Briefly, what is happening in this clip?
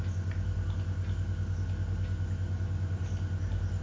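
Steady low hum of the recording setup with a fast, even pulse to it, and a few faint clicks over it.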